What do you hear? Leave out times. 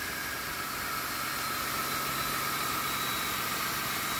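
2009 Cummins ISB 6.7 L turbo-diesel inline-six running on a test run, a steady engine sound with a whine and hiss.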